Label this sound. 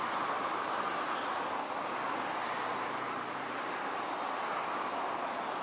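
light aircraft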